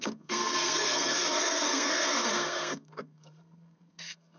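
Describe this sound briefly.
Small metal clicks and knocks of parts being handled.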